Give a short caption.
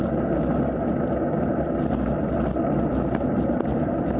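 Steady rolling noise of a bicycle riding along wet asphalt, its tyres hissing on the damp road.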